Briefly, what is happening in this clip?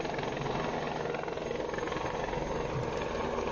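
Eurocopter Tiger attack helicopter hovering overhead: loud, steady rotor noise from its twin turboshaft engines and rotors.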